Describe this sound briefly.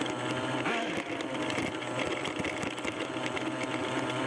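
Nitro glow-fuel engine of a Kyosho Mad Force RC monster truck running as the truck drives, its high buzzing pitch rising and falling with the throttle.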